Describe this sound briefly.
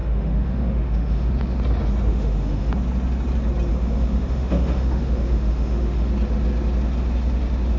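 Crawler excavator's diesel engine running steadily under load while it digs and swings.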